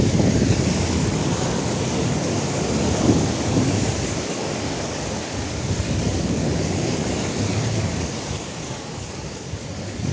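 Surf from a rough sea washing onto a sandy beach, under gusty wind rumbling on the microphone.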